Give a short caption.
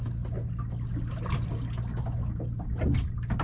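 Sea water lapping and slapping irregularly against the hull of a small drifting fishing boat, with a few louder splashes, over a steady low hum.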